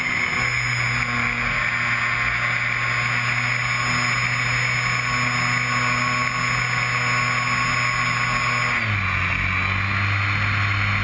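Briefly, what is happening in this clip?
RC airplane's motor and propeller running steadily at high throttle, heard from a camera mounted on the plane.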